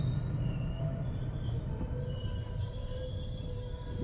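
GO Transit bilevel passenger train moving slowly along the platform with a low rumble, its wheels giving several high-pitched metallic squeals that waver in pitch partway through. There is a brief knock near the end.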